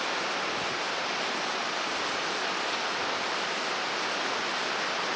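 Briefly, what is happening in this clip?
Storm surf breaking on a rocky shore, mixed with strong wind: a steady, even rushing noise with no separate crashes standing out.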